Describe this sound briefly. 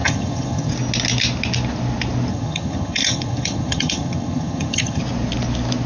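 Plastic Lego bricks being handled and pressed together: scattered sharp clicks.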